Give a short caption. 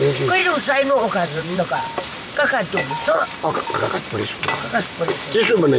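Butter sizzling steadily in a pan over a wood fire as it cooks down into ghee, with a ladle stirring it. A man's voice talks over it in several phrases.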